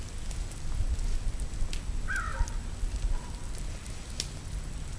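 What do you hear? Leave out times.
Steel spade digging into leaf-covered woodland soil: scattered scrapes and sharp clicks of the blade and crunching leaves over a steady low rumble.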